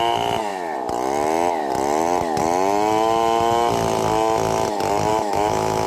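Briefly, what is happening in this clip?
Stihl MS 070 chainsaw, a big single-cylinder two-stroke, ripping lengthwise through a large albizia log.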